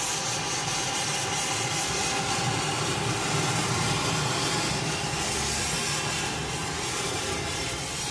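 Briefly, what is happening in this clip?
Narrow-gauge steam locomotive pulling away with steam hissing from its cylinders.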